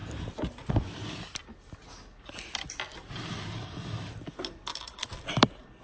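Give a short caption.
Handling noise from a phone held close to its microphone: a few sharp knocks and some scraping and rubbing.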